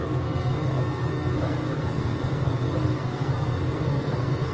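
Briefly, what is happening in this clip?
Gas burner of a Weil-McLain hot water boiler firing, a steady low rumble with a constant hum, as its gas valve pressure is turned down to lower the high carbon monoxide in its flue gas.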